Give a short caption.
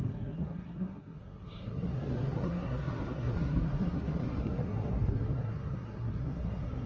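Steady low engine and road rumble of a moving vehicle, heard from on board.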